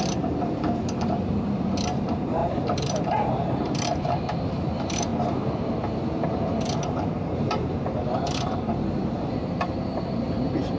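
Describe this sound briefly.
Ratchet wrench and hand tools clicking irregularly on a truck clutch pressure plate's bolts as the new clutch is fitted, over a steady background hum.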